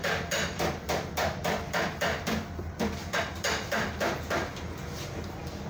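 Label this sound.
knocking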